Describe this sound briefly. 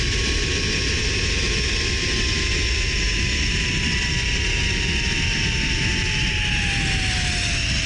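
Zip line trolley's pulley wheels running along the steel cable.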